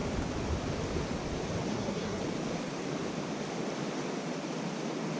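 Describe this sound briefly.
Steady, loud rushing white noise, the kind that runs on all night at the campsite.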